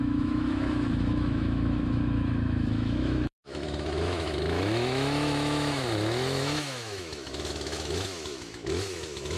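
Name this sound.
chainsaw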